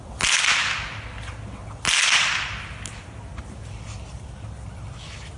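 A cow whip cracking twice, about a second and a half apart, each a sharp crack followed by a fading echo.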